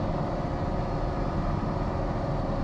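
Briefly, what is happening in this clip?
A light single-engine propeller airplane heard from inside the cockpit: engine and propeller droning steadily in flight.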